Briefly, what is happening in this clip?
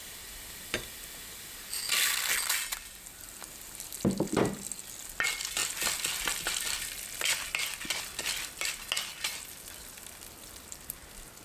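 Spices dry-roasting in a little oil in an uruli, a wide metal pan: seeds and dried red chillies sizzling and rustling as a wooden spoon stirs and scrapes them, with several sharp knocks of the spoon against the pan.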